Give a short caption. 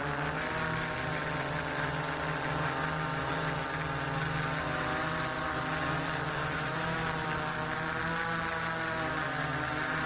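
S650APM hexacopter's six electric motors and propellers in flight, heard from its own onboard camera: a steady hum-whine made of several tones whose pitches keep wavering up and down as the motor speeds are varied to hold the craft in the air.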